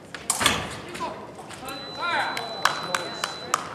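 Epee bout action: a sudden impact and shout about half a second in, then the electric scoring machine's steady high tone sounding for nearly two seconds, over yelling and a few sharp clicks.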